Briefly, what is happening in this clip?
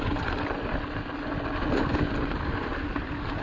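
Hardtail mountain bike riding down a dirt trail: tyres rolling over loose dirt and rock, with the bike rattling.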